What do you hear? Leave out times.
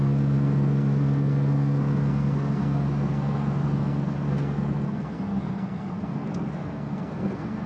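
Engine of a heavy SUV with an upgraded variable-vane turbo, heard from inside the cabin with road noise, pulling under load on the highway.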